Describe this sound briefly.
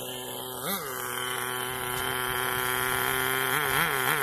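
Small nitro engine of a radio-controlled car running at high revs as the car drives about, holding a steady high pitch for long stretches.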